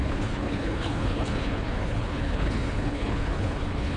cologne, wdr arcade, rondell and ventilation
inside the wdr arcade, the sound of the rondell architecture and the ventilation. walk to the exit door
soundmap nrw: social ambiences and topographic field recordings